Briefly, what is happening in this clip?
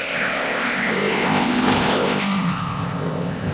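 Twin-turbo 383 stroker V8 of a 1990 Chevrolet pickup doing a burnout.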